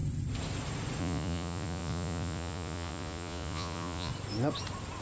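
Steady, high-pitched insect trill, one unbroken tone. A brief rising sound about four and a half seconds in stands out above it.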